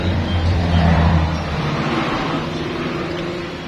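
A motor vehicle passing on the road outside the house: a deep engine rumble that is loudest at first, cuts off after about two seconds, and then fades away.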